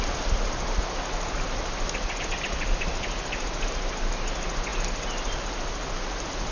Arribas do Douro em Sao Joao das Arribas. Mapa Sonoro do rio Douro Cliffs in the river Douro. Douro River Sound Map